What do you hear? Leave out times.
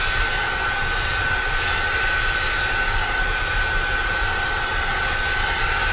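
Handheld hot air brush blowing continuously: a steady rush of air with a thin, constant motor whine above it.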